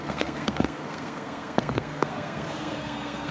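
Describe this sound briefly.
A digger's diesel engine running steadily, with scattered knocks and clanks over it.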